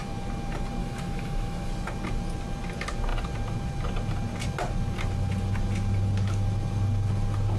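Light clicks and taps of the iMac's perforated aluminium RAM-slot cover being fitted back over the memory slots and pressed into place by the fingers, with one sharper click about halfway through. A faint steady low hum lies underneath.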